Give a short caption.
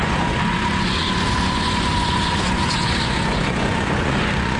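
Go-kart engine running steadily under load during a race.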